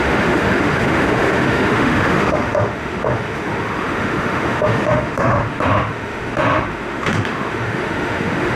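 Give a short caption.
Claw hammer striking a stainless steel airgun slug mold on a wooden board.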